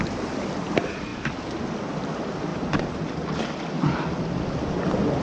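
Steady wash of wind and surf noise, with a few short sharp clicks and knocks through it.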